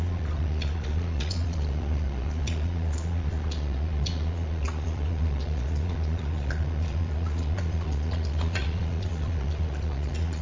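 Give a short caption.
Young macaque chewing pieces of fruit, heard as irregular small clicks, over a steady low hum.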